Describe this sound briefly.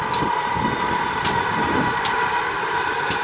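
GWR 1400 class 0-4-2T steam tank engine No. 1450 pulling away with a coach, its sound fading steadily as it draws off. A steady high-pitched ring runs through it.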